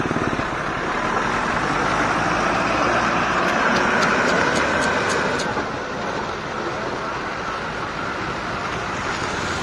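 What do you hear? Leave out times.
Road traffic: a motor vehicle running on the road.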